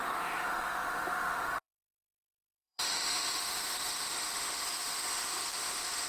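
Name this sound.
river water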